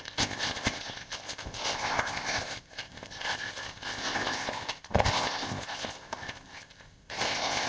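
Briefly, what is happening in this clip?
Tissue paper crinkling and tearing as it is handled, in uneven bursts, while the seal is pulled loose and the wrapping sheets are opened out of a gift box.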